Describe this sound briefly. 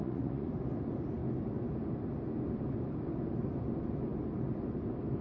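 Steady cabin roar of a Boeing 767-400ER at cruise, the engines and airflow heard as an even low rumble.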